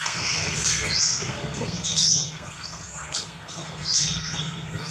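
Birds chirping: short, high calls repeated irregularly, about one or two a second, over a faint steady low hum.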